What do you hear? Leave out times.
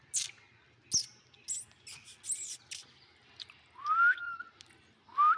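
Rose-ringed parakeets calling.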